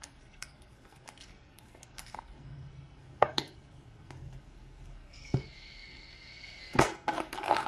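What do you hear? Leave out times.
Hair gel and leave-in conditioner being squeezed into and stirred together in a plastic tint bowl.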